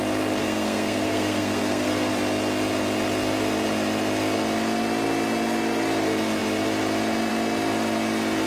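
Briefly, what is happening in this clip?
Scag V-Ride stand-on commercial mower running steadily at mowing speed with its blades engaged, the engine note even throughout.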